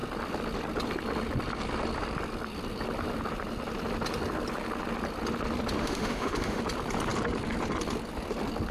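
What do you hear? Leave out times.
Mountain bike riding fast down a rough enduro trail: tyres running over dirt and stones with a steady low rumble, and the chain and frame rattling in many short clicks over the bumps.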